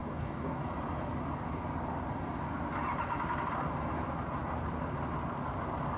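Steady low rumble of city street traffic. About two and a half seconds in, a brief fast rattle lasting about a second stands out above it.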